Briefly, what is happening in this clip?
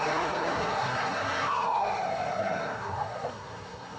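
Small electric motor driving a 3D-printed three-blade model-boat propeller (25 mm, 14 mm pitch) underwater, whining steadily at full throttle.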